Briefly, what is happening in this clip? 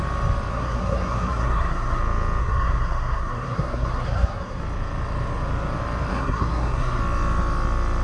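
Brand-new American Standard Silver 14 heat pump outdoor unit (4-ton, 14 SEER) running. Its Genteq condenser fan motor and Alliance scroll compressor give a steady whir and hum, with a steady high tone on top.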